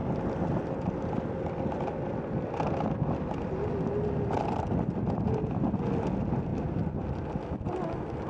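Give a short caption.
Wind rushing over the microphone and road noise from a vehicle moving along a street, with a steady engine hum for much of the time.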